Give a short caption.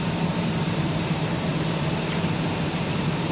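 Steady mechanical hum and hiss of running cooling fans, with a low constant drone and a fainter higher steady tone.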